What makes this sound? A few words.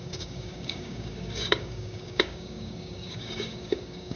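cup handling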